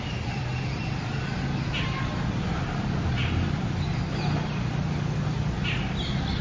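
Rose-ringed parakeets giving about five short screeching calls, a second or more apart, over a steady low background rumble.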